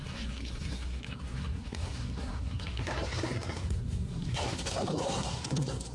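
Water splashing and sloshing as a hooked fish thrashes at the surface beside a boat while it is reeled in, louder in the second half.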